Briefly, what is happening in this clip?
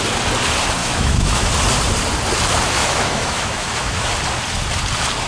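Wind buffeting the microphone over the rush of waves and water against the hull of a catamaran under way.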